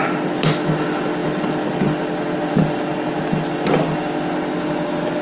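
Light clicks and taps from plywood model-hull parts being handled and positioned on a workbench: one sharp click about half a second in, then a few softer taps, over a steady low hum.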